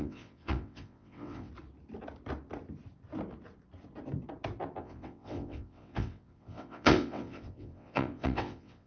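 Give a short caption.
Hard plastic chick-brooder panels knocking and clicking as they are pushed onto their pegs and pressed down by hand. A scatter of light knocks, with two louder thunks.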